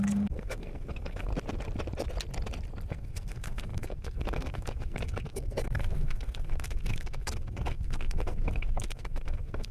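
Close-miked mukbang eating: rapid wet chewing and lip-smacking of saucy rice and curry eaten by hand, loudest near the end. A steady low hum cuts off about half a second in.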